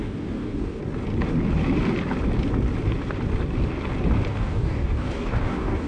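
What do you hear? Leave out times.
Wind buffeting the microphone as a steady low rumble, with faint scattered ticks over it.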